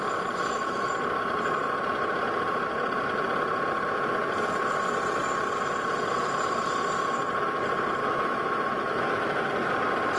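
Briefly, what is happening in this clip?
Metal lathe running with a steady whine while a carbide turning tool, fed by hand, cuts a 30-degree bevel on a turned metal ring.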